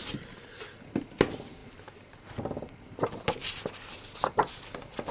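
LP record sleeves being handled: a series of taps, rustles and scrapes of cardboard and paper, with a sharp click about a second in.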